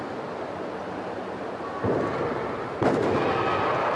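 A gymnast's tumbling pass on a sprung floor exercise mat: two heavy thuds about a second apart, the second, from the landing, the louder. The background stays louder after the landing.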